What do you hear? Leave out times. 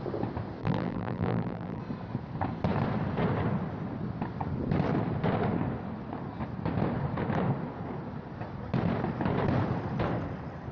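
Aerial fireworks shells bursting in a continuous barrage.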